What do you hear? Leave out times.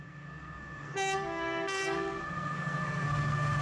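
Container freight train approaching and passing.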